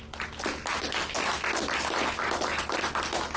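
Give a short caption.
Audience applauding.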